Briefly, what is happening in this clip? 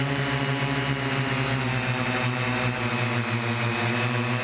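The six brushless motors and propellers of a Y6 coaxial multirotor running in flight, a steady buzzing whine heard close up from a camera hardmounted to the landing gear.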